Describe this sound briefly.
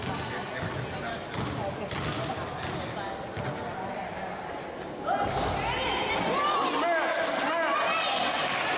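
A basketball bouncing on a hardwood gym floor amid game noise.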